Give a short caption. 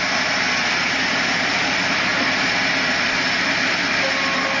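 Sawmill band saw running steadily, its blade ripping lengthwise through a long timber plank: an even, continuous hiss with a faint steady whine.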